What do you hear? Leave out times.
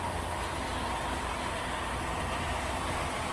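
HO-scale Athearn Amtrak diesel model locomotives running on the layout track: a steady whir of small DC motors and wheels on rail, over a constant low hum.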